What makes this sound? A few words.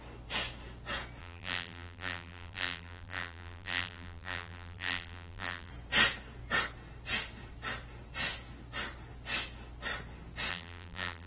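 breathing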